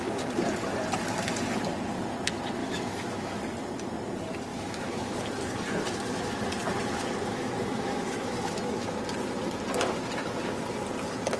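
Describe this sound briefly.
Steady wash of ocean surf and wind, with a few faint clicks.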